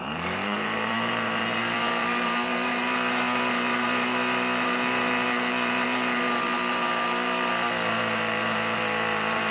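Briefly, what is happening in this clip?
1964 O.S. Max-S 30 R/C model glow engine with an OS-703 muffler, swinging a 10x5 propeller.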